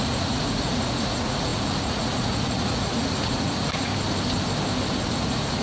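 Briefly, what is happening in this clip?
Steady outdoor background of insects calling in continuous high tones, one of them a fast pulsing trill, over a low steady hum.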